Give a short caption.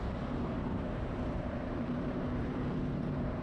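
Car engine and road noise in city traffic: a steady engine hum over tyre and traffic noise.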